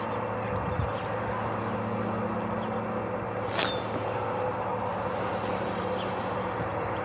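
A steady buzzing drone that fades out near the end, with a few faint high chirps over it and one sharp tick about three and a half seconds in.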